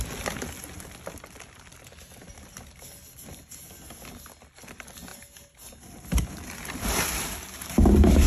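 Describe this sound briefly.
Bubble wrap and packing paper crinkling and rustling as stainless exhaust pipes are handled in their box.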